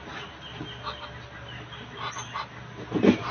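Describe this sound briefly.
A live duck shut in a cardboard gift box calling, amid rustling paper and knocks of cardboard as the box is handled.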